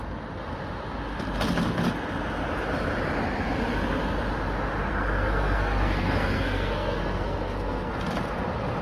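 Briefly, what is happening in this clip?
Road traffic on a wet street.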